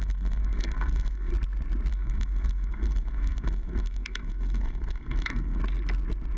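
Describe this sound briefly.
Steady heavy low rumble of wind and ride vibration on the microphone of a camera carried on a Niner Jet 9 RDO mountain bike rolling along dirt singletrack.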